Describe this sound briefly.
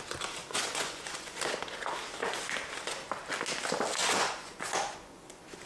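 Brown kraft-paper mailer bag being opened and handled.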